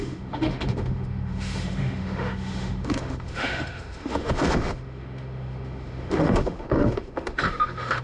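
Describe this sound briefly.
Engine oil draining from a truck's oil pan and pouring into a bucket.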